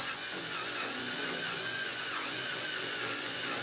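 Handheld power drill running under load as a very dull 3/4-inch step drill bit cuts through a metal plate: a steady high motor whine with a cutting note that wavers up and down in pitch.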